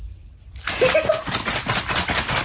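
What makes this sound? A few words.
water bottle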